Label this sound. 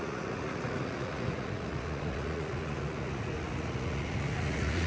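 lorry engine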